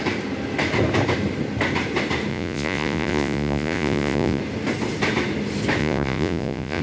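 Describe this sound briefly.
A long Indian Railways freight train of covered boxcars rolling past at speed. It makes a steady rumble of steel wheels on rail with a rapid run of clicks as the wheels cross the rail joints.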